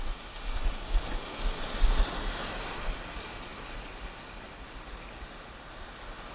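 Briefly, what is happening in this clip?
Wind buffeting the microphone in gusts over the wash of ocean surf across a rocky reef flat.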